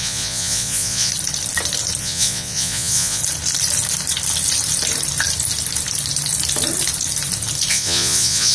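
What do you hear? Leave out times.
Potato rolls deep-frying in hot refined oil: a steady, dense crackling sizzle with a low hum beneath it.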